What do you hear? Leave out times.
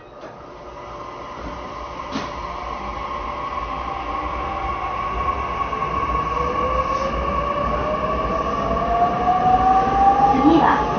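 Electric train pulling away from a station and accelerating, heard from inside the carriage.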